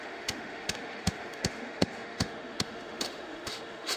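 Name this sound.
food chopping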